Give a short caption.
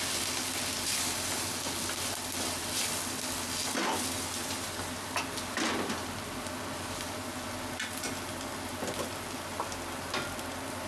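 Meat and sliced onion sizzling as they are stir-fried in a frying pan.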